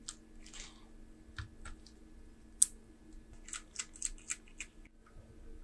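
Small plastic clicks and taps as laptop parts are handled and fitted: ribbon-cable connectors and the internal battery. There is one sharper click about two and a half seconds in and a run of quick clicks a second later.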